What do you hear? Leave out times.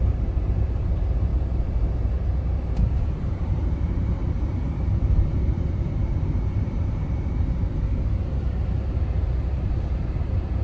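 Car interior road noise while driving: a steady low rumble of engine and tyres heard inside the cabin.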